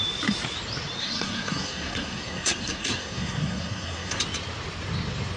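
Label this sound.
gear handling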